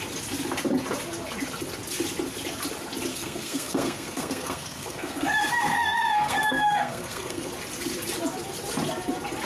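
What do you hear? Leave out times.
Water poured from a dipper and splashing over a small dog during its bath, with small knocks and splashes.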